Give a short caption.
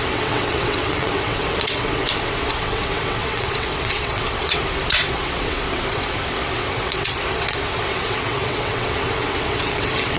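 Agfa Super Silette L vintage 35 mm camera being worked by hand: a series of sharp mechanical clicks from its shutter release and controls.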